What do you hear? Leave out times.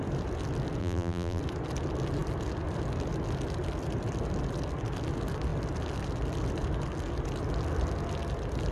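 Steady rain falling on a river, an even continuous hiss with a low rumble underneath.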